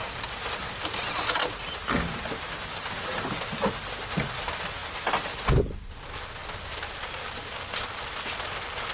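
Honda S2000's four-cylinder engine running, heard close up under the hood as a steady clattering hiss with scattered sharp ticks and one heavy thump about five and a half seconds in. This is the engine noise being checked while the engine is loaded in first gear against the clutch.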